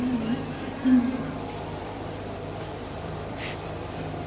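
Crickets chirping in a steady rhythm, about two chirps a second, over a steady low hum. A short, wavering low hum comes up about a second in.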